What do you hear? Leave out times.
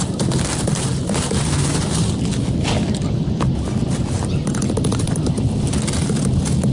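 Dry leaves and plant debris crackling and rustling as a flower bed is cleared, with many small snaps and clicks.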